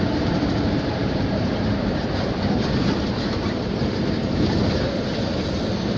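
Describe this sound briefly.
Steady road and wind noise from a moving vehicle travelling along a highway.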